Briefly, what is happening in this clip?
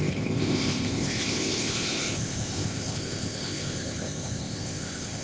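Busy street-market noise: people talking and a motorcycle engine running, with a steady background hubbub.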